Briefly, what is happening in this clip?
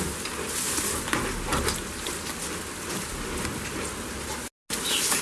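Goats rustling through hay and straw.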